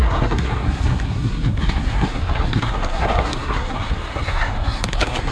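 Wind buffeting an action-camera microphone while a mountain bike descends a dry dirt trail at speed: a steady low rumble from the tyres on the dirt. Scattered clicks and rattles from the bike and loose stones run through it, with a quick flurry of them about four and a half seconds in.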